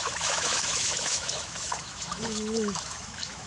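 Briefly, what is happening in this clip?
Shallow muddy water splashing and sloshing as a person wades and gropes through it with her hands, with a few sharper splashes.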